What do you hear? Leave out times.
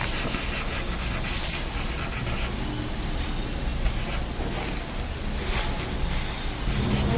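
Marker pen writing on a whiteboard: faint, short, irregular strokes as words are written out.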